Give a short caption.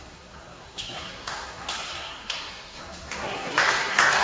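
Table tennis rallies: the celluloid ball clicking off the rackets and the table in quick exchanges in a large hall. Between points there are louder bursts of crowd noise and voices.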